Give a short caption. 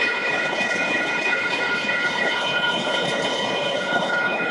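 A level-crossing warning bell rings steadily throughout.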